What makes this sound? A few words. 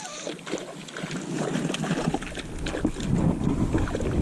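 fly line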